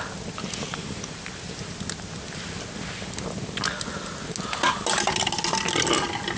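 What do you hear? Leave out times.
A man chugging a can of beer.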